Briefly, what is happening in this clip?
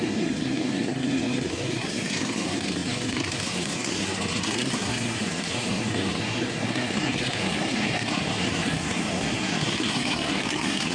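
Motorcycle engines running steadily in a continuous loud drone, with no breaks or clear pass-bys.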